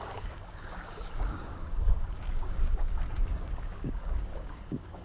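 Gusty wind buffeting the microphone, a low rumble that swells and fades, with a few light clicks.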